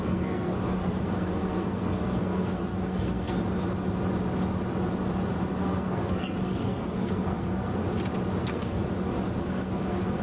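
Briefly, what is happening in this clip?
Steady road and engine noise inside the cabin of a 2011 VW Tiguan cruising at highway speed: tyre noise on the pavement under a low, even hum from its 2.0-litre turbocharged four-cylinder.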